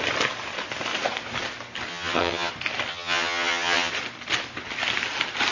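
White wrapping paper crinkling and rustling in the hands as an object is unwrapped, an irregular crackle that goes on throughout.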